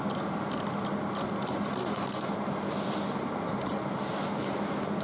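Small screwdriver backing out the screws that hold a ThinkPad T30's CPU fan and heatsink. Faint, scattered clicks and scrapes of metal over a steady low hiss.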